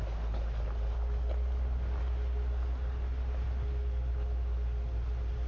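Wind rumbling over the microphone of a camera mounted outside a Ford Bronco as it drives a gravel trail, the vehicle running with a faint steady hum.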